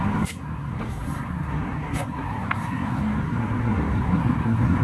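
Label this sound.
circuit breaker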